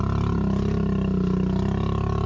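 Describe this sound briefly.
A motor vehicle's engine running continuously and loud.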